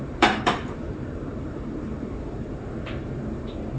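Two quick metallic clinks about half a second in as a stainless steel milk jug is set down on a hard surface. After that it is quiet, with one faint tick later on.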